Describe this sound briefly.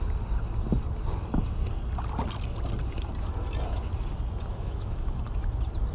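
Wind rumbling on the microphone, with scattered light splashes and clicks as a small bass is reeled to the dock and landed by hand.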